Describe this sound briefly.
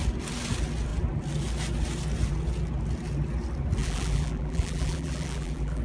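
Plastic bag rustling and crinkling in short, irregular bursts as a tiny dog noses it over her kibble to bury it, with a steady low hum beneath.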